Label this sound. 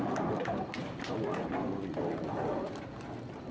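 bowling pins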